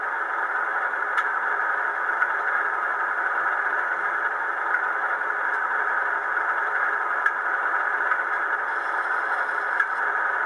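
Sound-fitted model Class 37 diesel locomotive standing still, its loudspeaker playing a steady diesel engine idle, with a few faint clicks.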